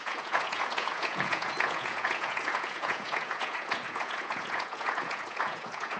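Audience applauding to welcome a speaker just introduced: dense, steady clapping that fades out near the end.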